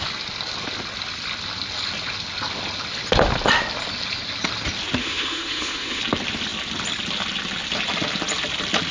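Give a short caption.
Water running and pouring steadily, with a few scattered knocks and clatters.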